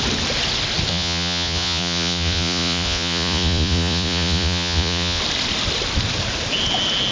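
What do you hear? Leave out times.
Muddy stormwater runoff rushing through a flooded yard in a steady, loud rush, with wind gusting on the microphone.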